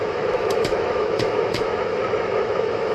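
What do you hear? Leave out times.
Yaesu FT-710 ham radio transceiver receiving on the 10-metre band.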